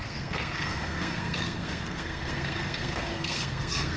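Heavy cleaver cutting through a large fish behind the head on a wooden chopping block: a few sharp, irregular knocks and scrapes of blade against bone and wood.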